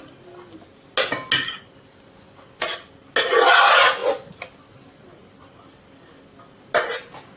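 Metal spoon scraping and knocking against a frying pan as pasta is scooped out and served onto a plate: a few sharp clicks, the first about a second in, a longer scrape around three and a half seconds in, and another knock about six and a half seconds in.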